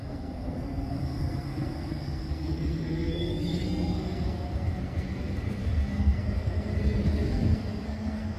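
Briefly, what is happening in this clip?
An electric tram running on its rails.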